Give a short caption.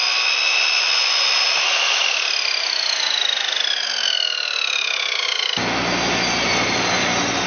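A sliding miter saw spins up with a rising whine and cuts through a board, its whine falling in pitch during the cut.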